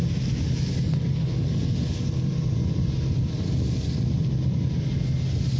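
Small motorboat's engine running steadily under way, a constant low hum with wind and water noise over it. A brief higher tone sounds near the end.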